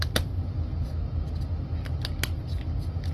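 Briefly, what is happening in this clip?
A handful of sharp, light clicks and snips as heat shrink tubing is handled and worked onto an RC boat ESC's connectors.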